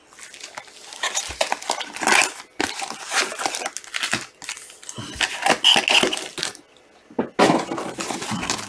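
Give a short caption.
Foil trading-card packs and their box being torn open and handled, a run of irregular tearing and crinkling with a few sharp rips.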